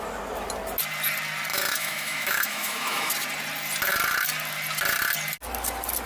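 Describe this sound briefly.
Hammer blows on a flat steel strip clamped in a bench vise, bending it.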